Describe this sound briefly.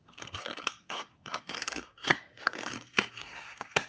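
Sheets of paper being torn and handled.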